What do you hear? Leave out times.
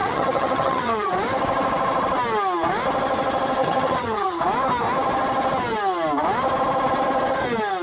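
Sport motorcycle engine revved hard again and again while standing still, each rev climbing fast, holding high for a moment.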